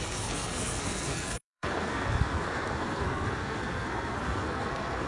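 Rushing floodwater: a steady hiss of fast-flowing water that drops out for a moment about a second in, then comes back as a duller, lower rush.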